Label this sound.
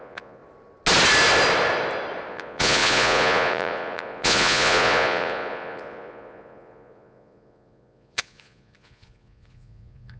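rifle gunshot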